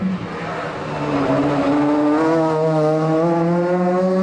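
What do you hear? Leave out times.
Honda Civic Type R rally car's four-cylinder engine driven hard, revving up and dropping in pitch at each gear change through several passes. Each close pass brings a rush of tyre and gravel noise.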